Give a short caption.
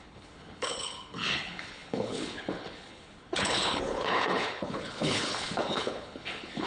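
Irregular metallic clanks and knocks from a barbell, bumper plates and a steel rack: plates being loaded onto the bar's sleeves and the bar knocking on the rack during push-press sets.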